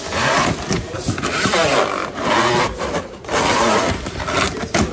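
Polypropylene plastic shoe-box drawers being slid in and out of their plastic frames: repeated plastic scraping and rubbing, with a sharp clack near the end.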